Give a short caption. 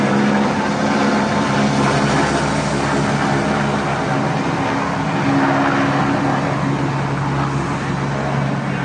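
Race convoy cars driving past at low speed, engines running with a steady droning hum and car horns tooting.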